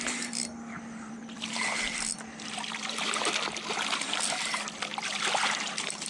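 Hooked carp splashing and thrashing in shallow water as it is reeled in and slid up onto the stony shore, the splashing growing busier in the second half with a few sharp knocks near the end as it reaches the rocks.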